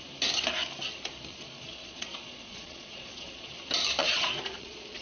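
Raw chicken pieces dropped into a pot of hot oil and masala, sizzling sharply twice, about half a second in and again about four seconds in, over a steady frying sizzle. Light clicks of a knife against the metal pot and bowl.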